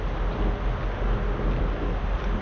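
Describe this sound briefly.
Semi truck's diesel engine running as the truck rolls slowly, a steady low hum with road and wind noise over it.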